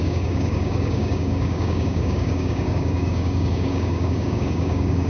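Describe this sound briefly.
Large steel roller machine running with a steady low drone while it squeezes water out of wet pulp, with water running and splashing off the roller.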